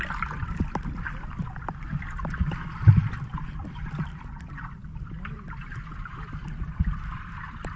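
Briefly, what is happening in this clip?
Water heard from beneath the surface while swimming: a steady muffled rushing and low rumble, with scattered small clicks and a few dull thumps.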